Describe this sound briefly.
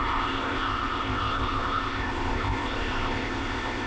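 Electric fans running with a steady low hum.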